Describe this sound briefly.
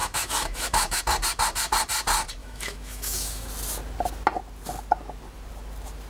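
A jigsaw cuts through a wooden strip.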